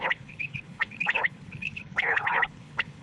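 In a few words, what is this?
quail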